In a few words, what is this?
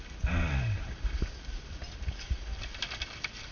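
paper bag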